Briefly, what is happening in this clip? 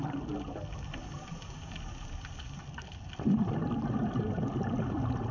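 Scuba diver breathing through a regulator underwater.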